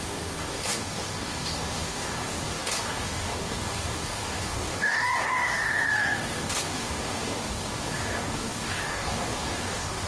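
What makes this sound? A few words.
bird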